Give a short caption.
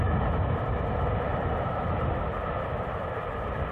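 Peppercorn A1 Pacific steam locomotive 60163 Tornado running at speed with its train, a steady distant roar. Gusty wind buffets the microphone.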